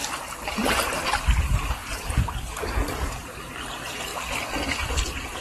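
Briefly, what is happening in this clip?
Small sea waves lapping and splashing gently at a rocky shore, an irregular watery wash.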